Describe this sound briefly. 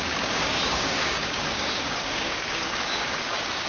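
Steady rain falling, with many individual drops ticking close by.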